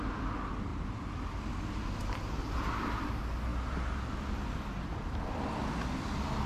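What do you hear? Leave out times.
Road traffic: a steady rumble of cars and other vehicles, swelling several times as individual vehicles pass close by.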